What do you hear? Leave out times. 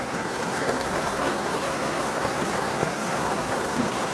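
Small rocky creek running over stones: a steady rush of water.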